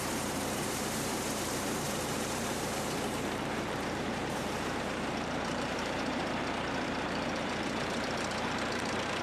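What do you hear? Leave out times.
Tractor engine idling steadily and close by, while the garlic bulbil seeder mounted on it is being filled.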